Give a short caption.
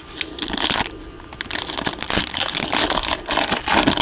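Foil wrapper of a Panini Flux basketball card pack being torn open and crinkled by hand: an irregular run of crackles and rips.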